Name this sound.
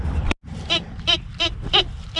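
metal detector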